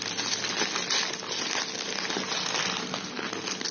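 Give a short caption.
Plastic courier mailer and bubble wrap crinkling and rustling as hands cut open and unwrap a parcel.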